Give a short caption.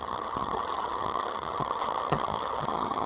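Shallow river running over rocks, a steady rushing and gurgling of water.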